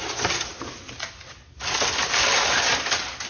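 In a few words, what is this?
packing paper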